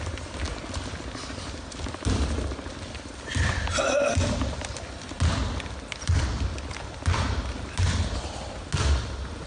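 Basketball being dribbled on a wooden gym floor, about one bounce a second from about two seconds in, each thump echoing in the hall.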